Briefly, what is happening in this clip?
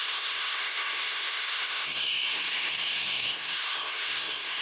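A 4.5-inch angle grinder's disc cutting through a seized steel tie rod.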